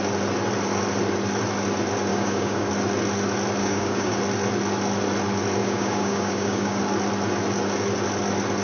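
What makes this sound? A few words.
washing machine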